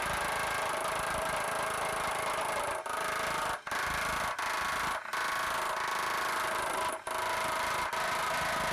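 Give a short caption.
Makita HM1203C electric demolition hammer running, loudly hammering its chisel down onto a board on a concrete floor.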